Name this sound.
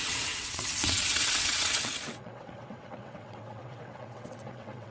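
frying pan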